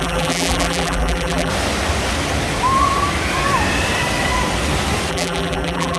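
Steady rushing of pool water churned by the jet-ski-shaped seats of a spinning water ride, with faint voices about halfway through.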